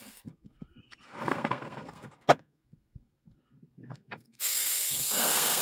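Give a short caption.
A handheld power tool runs in two long, steady stretches on a wooden pallet, switched on and off abruptly. It is preceded by a run of quick knocks and clatters.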